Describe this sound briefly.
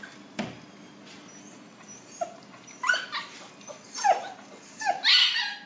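A litter of husky puppies whining and yelping: many short, high calls, a lot of them sliding down in pitch.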